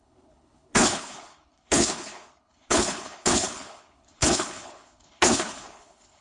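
Six rifle shots fired from the prone position, about a second apart, with one pair closer together; each shot is loud and trails off in a long echo.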